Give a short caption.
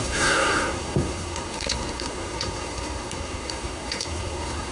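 Scattered small clicks and taps of metal e-cigarette parts being handled, as a drip tip is fitted into a stainless steel drip shield.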